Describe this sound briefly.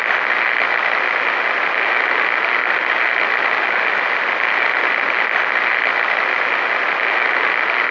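Steady hiss of television static, even and unchanging throughout.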